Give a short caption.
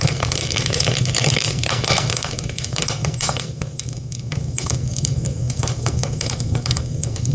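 Hinoki cypress wood fire crackling, with frequent irregular sharp pops and snaps over a steady low hum.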